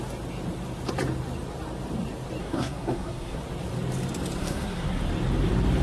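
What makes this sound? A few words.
car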